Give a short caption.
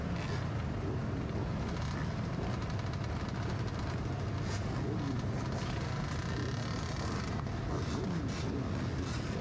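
Engines of a large pack of dirt bikes and ATVs running together, with several revving at once so their pitches rise and fall over one another over a steady low rumble.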